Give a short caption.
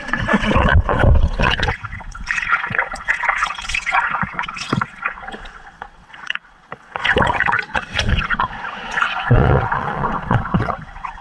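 Muffled underwater sloshing and bubbling as a hand fans sand on a riverbed, heard through a submerged camera, with irregular surges and two stronger low swells.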